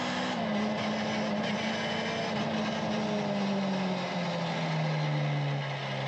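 Mercedes 190E 2.3-16's 16-valve four-cylinder engine heard from inside the rally car's cabin, its revs falling steadily for about five seconds and then holding at a low steady note, over road and tyre noise. The sound cuts off abruptly near the end.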